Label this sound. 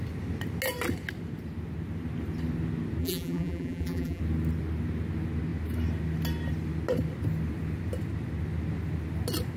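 shaker tin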